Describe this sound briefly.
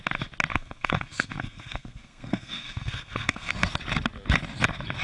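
A flock of water birds taking off from a lake and flying low over it.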